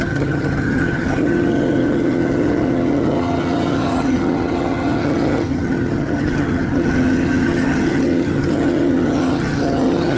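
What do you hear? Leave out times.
Dirt bike engine running under throttle while being ridden, its pitch rising and falling as the rider revs and shifts.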